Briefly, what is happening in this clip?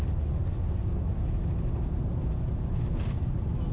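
Jet airliner cabin noise: a steady, loud low rumble of engines and airflow, heard from a seat over the wing.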